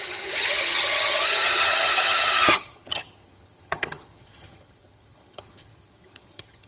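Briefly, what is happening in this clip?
A power drill/driver drives screws into wood to fasten a toggle clamp.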